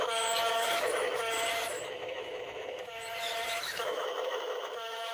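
Electric gear motors of a toy RC excavator whining in short repeated runs, about one a second, as the bucket is worked.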